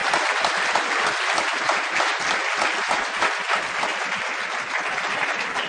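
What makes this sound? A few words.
applause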